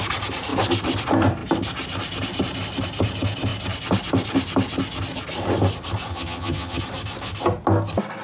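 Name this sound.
sandpaper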